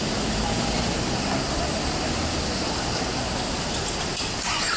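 Busy city street ambience: a steady low rumble of road traffic, with a few sharp clicks near the end.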